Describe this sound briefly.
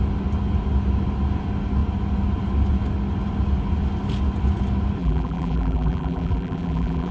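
Steady cabin drone of a parked Boeing 737-800: air-conditioning and onboard power hum, with a constant low note over a rumble.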